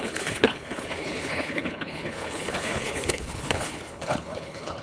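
Wooden-sided pull wagon loaded with a plastic tote rolling over a grass lawn: the wheels running and the wagon rattling, with footsteps and a few sharp clicks and knocks.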